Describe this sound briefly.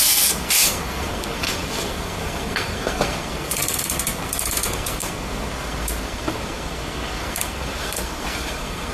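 Cyclo aerosol brake cleaner sprayed through a straw nozzle onto a bicycle's rear cassette in short hissing bursts: a few early on.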